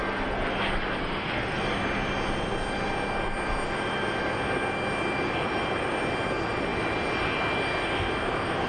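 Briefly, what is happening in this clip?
Airbus A330-300's Rolls-Royce Trent 700 jet engines at taxi idle: a steady jet rumble with several high whining tones running over it.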